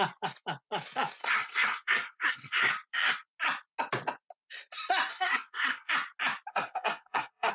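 A man laughing out loud on purpose, a put-on laugh "for no reason": long runs of quick ha-ha bursts, about four a second, with a short break for breath about halfway through.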